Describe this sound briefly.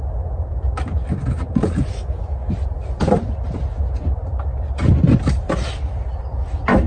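Wooden poles and boards being wrenched and knocked loose from a storm-damaged timber cabin wall: scattered sharp knocks and cracks.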